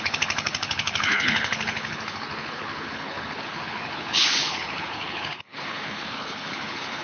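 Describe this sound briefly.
Construction machinery engine running steadily with a rapid pulsing beat, driving the pump that sends mixed concrete through a pipeline into a wall.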